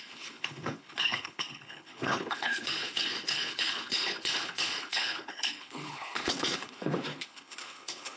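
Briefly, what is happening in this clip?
Hammer strikes on the steel cover lid of a LuAZ-969M portal axle hub, knocking it loose in place of the special key.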